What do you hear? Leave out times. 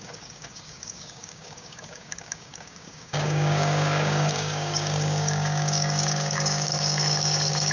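Bosch Tassimo pod coffee machine brewing.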